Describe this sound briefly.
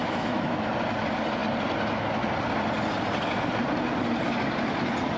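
Train running on a heritage railway: a steady rumble and hum with low steady tones.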